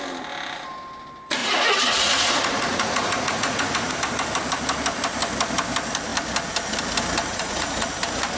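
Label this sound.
car engine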